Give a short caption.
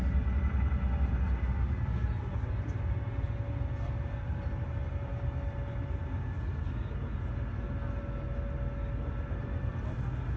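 Airport apron shuttle bus driving, heard from inside its cabin: a steady low engine rumble with a faint whine above it.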